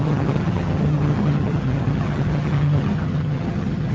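A small motorboat's engine runs under a steady rush of wind and water, and its note steps down in pitch a few times as the boat slows toward the landing.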